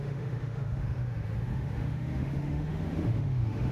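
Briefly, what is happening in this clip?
Yamaha YZF-R6 inline-four engine with an Akrapovič exhaust, running continuously as the motorcycle is ridden.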